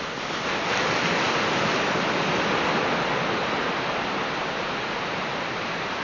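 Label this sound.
ocean waves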